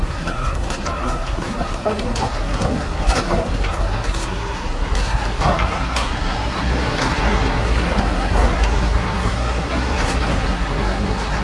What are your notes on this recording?
(bianaural) marina is packed with boats and yachts. the steel wires pat on the masts and the boats squeak and creack when they rub against the jetties. some activity in the restaurant in the marina. in the background very distinct sound of Funchal, roaring engines of old Volvo buses.